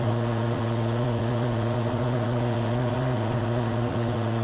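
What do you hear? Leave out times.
Airboat's stock Yamaha Apex four-cylinder engine, with a Whirlwind propeller, running loud at high, steady revs.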